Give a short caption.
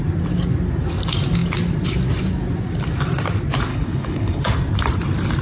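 Hands kneading and stretching clear slime, giving irregular sharp wet clicks and crackles over a steady low background noise.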